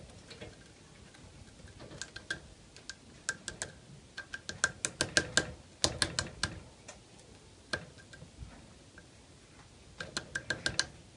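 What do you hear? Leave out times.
Great spotted woodpecker pecking at a Siberian pine cone: sharp taps in irregular bursts of quick strokes, with short pauses between bursts.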